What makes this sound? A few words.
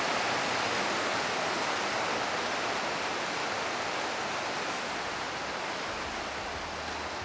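river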